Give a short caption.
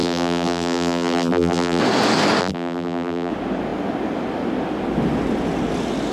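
Steady machinery noise of a car assembly plant.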